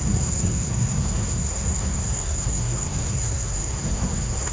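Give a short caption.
Insects droning steadily at a high pitch, with a fine rapid pulse. Underneath is a low rumble, and a few faint clicks come through.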